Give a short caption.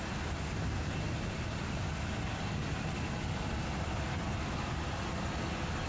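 Diesel-electric freight locomotives running at low power as a grain train creeps along slowly: a steady low engine drone with faint higher swells.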